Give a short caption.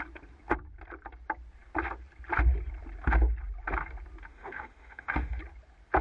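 Water slapping and splashing against a stand-up paddleboard and the paddle blade dipping in with each stroke, heard close up from a camera on the board, in a quick irregular run of splashes over a low rumble of wind and water on the microphone.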